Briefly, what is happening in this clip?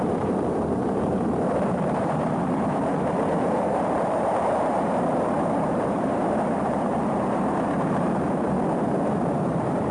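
Saturn V rocket at liftoff, its engines making a loud, steady rumbling noise with no break.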